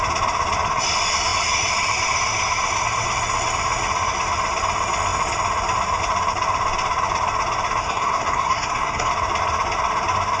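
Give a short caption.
DCC sound decoder in a Heljan OO gauge Class 26 model locomotive playing a Sulzer diesel engine idling through the model's small speaker.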